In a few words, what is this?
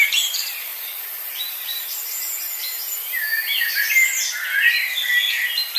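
bird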